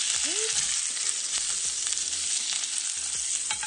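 A ribeye steak sizzling steadily in its own rendered fat in a non-stick aluminium pan, with no oil added, while it is turned over with silicone-tipped tongs onto its seared side.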